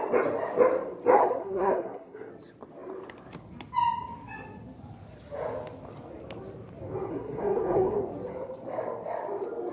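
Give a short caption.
Dogs barking on and off in a shelter kennel block, irregular sharp barks scattered through the stretch, with a long steady note held underneath in the later part.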